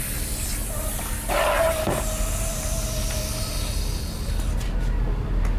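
Water from a garden hose running and splashing over a wet dog in a plastic basin, the hiss of the flow dying away about four seconds in as the tap is shut. A short steady whistling tone sounds about a second in, and there is a sharp click near the end.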